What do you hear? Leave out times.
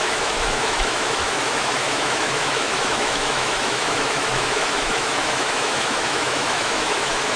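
Mountain river water rushing over rocks: a steady, even rush of flowing water.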